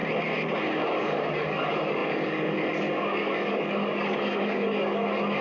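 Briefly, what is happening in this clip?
Steady radio static hissing from an HR2510 transceiver's speaker, tuned to 27.085 MHz (CB channel 11), with a few faint steady whistles in the noise.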